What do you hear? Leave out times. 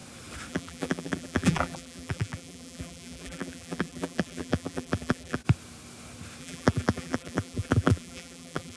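Quick, irregular taps on a tablet's glass screen, often in rapid runs, as numbers are keyed on the on-screen keypad and figures are handwritten with a stylus.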